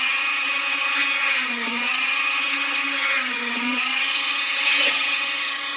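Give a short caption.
Corded Minicraft mini drill with a tungsten carbide bit drilling holes in a printed circuit board, its motor running with a steady high whine.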